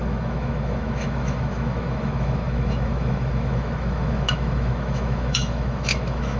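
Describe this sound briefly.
Light metal-on-metal clicks and taps as a bent Yamaha ATV rear brake caliper mounting bracket is handled against a steel square.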